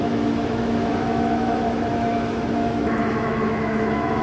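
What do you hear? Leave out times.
Steady drone of heavy construction machinery engines running.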